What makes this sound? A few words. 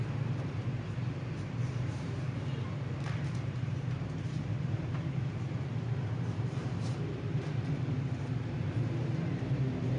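motor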